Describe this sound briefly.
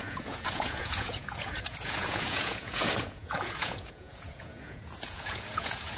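Hands splashing and squelching in shallow muddy water and rustling through water hyacinth.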